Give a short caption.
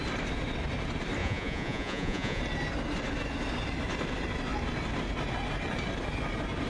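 Freight train cars rolling past on the rails in a steady, continuous rumble with clickety-clack from the wheels. A faint high squeal from the wheels drifts in and out.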